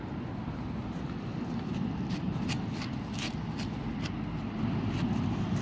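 Jindo dog on a leash walking and sniffing about on the ground: scattered light ticks and rustles of its steps, thickest in the middle, over a low steady rumble.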